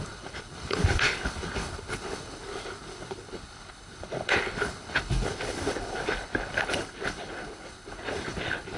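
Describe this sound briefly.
A fabric-covered padded headliner is pushed and tucked into a Shoei EX-Zero motorcycle helmet shell by hand. It makes soft rustling and rubbing handling noise, broken by a few sharp clicks as it is pressed into place.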